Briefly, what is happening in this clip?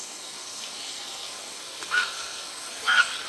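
Several birds calling and chirping: repeated high twittering trills and chirps.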